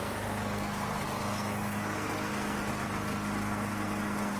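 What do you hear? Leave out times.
Ariens riding lawn tractor running steadily while mowing, its engine holding an even pitch.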